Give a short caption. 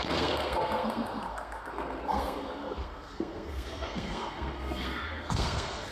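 Table tennis ball clicking off the rackets and the table in rallies, in sharp, irregular strokes, over the murmur of voices in the hall.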